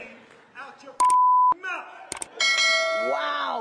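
A censor bleep, a single steady pure tone lasting about half a second, cuts into a man's speech about a second in, blanking out a swear word. After the halfway point a notification-style chime of several steady ringing tones starts and runs on under the speech.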